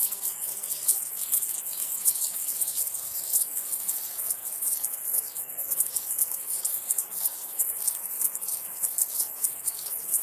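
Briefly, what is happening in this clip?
Insects stridulating in a dense chorus: a very high, fast, uneven pulsing chirr that never lets up, typical of grasshoppers.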